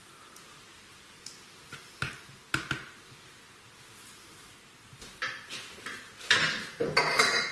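A serving spoon scraping and tapping curry out of a stainless-steel pan into plastic takeaway containers: a few separate knocks, then a louder run of clattering from the pan and spoon over the last three seconds.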